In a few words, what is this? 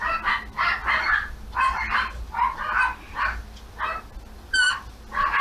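dog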